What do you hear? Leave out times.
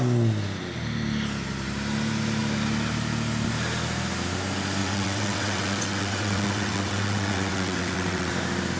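Off-road four-wheel-drive engine working under load.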